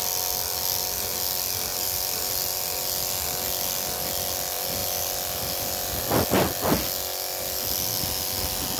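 Corded electric dog clipper with a #5 blade running steadily as it shaves a dog's coat, a constant hum. Twice, about six and a half seconds in, a brief voice-like sound rises above it.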